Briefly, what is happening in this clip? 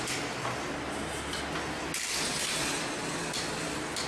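About a dozen irregular, sharp metallic clicks and clatters as a tape measure and a derailleur hanger alignment tool are handled against a road bike's rear wheel, over a steady low background hum.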